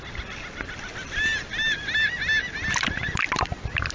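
Gulls calling overhead: a quick run of about six short, arched cries. Near the end, loud splashing and water noise as the camera breaks the surface and dips under.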